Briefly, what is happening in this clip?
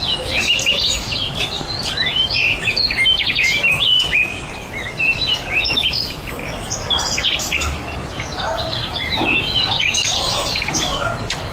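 Small birds chirping and trilling on and off over faint outdoor background noise, with a few sharp clicks.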